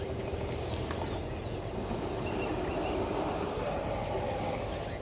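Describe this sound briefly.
Bush ambience at dusk.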